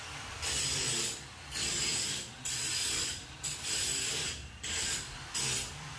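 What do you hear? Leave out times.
Handheld power tool running in repeated bursts, starting and stopping many times.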